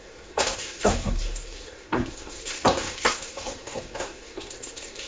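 Dry bark substrate rustling and crackling in a run of scattered clicks as a boa constrictor shifts its head and coils around a white rat, starting about half a second in and dying away near the end. Underneath is a faint steady hum.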